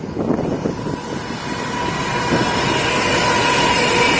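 Pacific National diesel-electric locomotives heading a freight train approach and pass close by, their engines running under power with a steady whine. The sound grows steadily louder as they draw level.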